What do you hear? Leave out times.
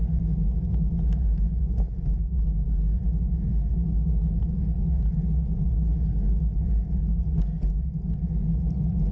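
Steady low rumble of wind and road vibration picked up by a bicycle-mounted camera riding up a rough tarmac lane, with a few faint ticks.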